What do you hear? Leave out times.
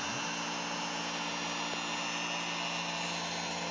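Bosch Colt trim router in an OX CNC machine spinning steadily as its 1/32-inch single-flute bit cuts foam board, with a vacuum running alongside. The machine's motors whine, dipping and rising in pitch several times as the gantry changes direction.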